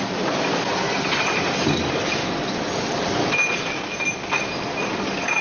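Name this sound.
chain conveyor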